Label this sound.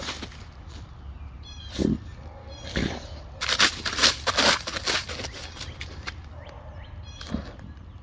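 dog sniffing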